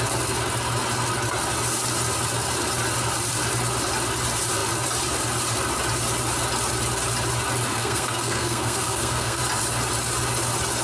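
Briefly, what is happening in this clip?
Fried rice sizzling in a nonstick pan while a black spatula stirs and scrapes through it, with a few sharp taps of the spatula against the pan, over a steady low hum.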